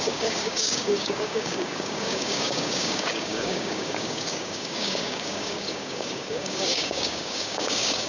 Je suis Charlie, Paris, France - Charlie Hebdo
Des enfants déposent des fleurs sur le mémorial improvisé de l'attentat islamiste contre le journal satirique Charlie Hebdo où 12 personnes furent assassinées le 7 janvier 2015.
March 2015